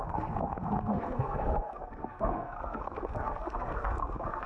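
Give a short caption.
Muffled underwater sound picked up by a submerged camera: water rushing and gurgling bubbles as a snorkeler dives down, with many small clicks and crackles.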